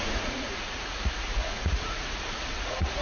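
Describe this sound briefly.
Harpy eagle calling: a quick run of four short falling notes.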